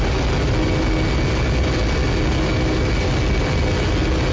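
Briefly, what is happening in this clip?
Steady jet engine and airflow noise inside the cockpit of a C-17 Globemaster III.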